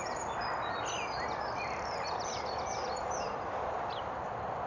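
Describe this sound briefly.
Small birds chirping.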